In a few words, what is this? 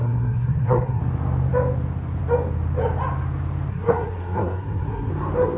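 dog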